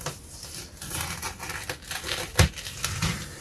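Masking tape and masking paper being peeled off a painted board: faint crinkling and tearing with scattered small crackles, and one sharper click about two and a half seconds in.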